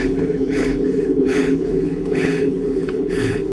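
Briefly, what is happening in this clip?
A man's heavy, gasping breaths that start quick and slow to long gaps as he goes under sedation, over a steady low hum.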